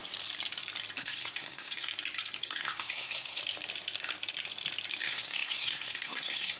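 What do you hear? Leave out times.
Battered chicken drumstick deep-frying in hot oil in an aluminium kadai: a steady sizzle and crackle of bubbling oil.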